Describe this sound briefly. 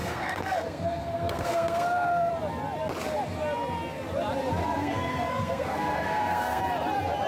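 Ground fountain fireworks spraying sparks, with several sharp cracks scattered through, over the voices of a crowd gathered around them.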